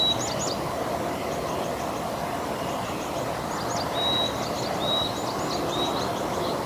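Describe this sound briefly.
Varied tit singing.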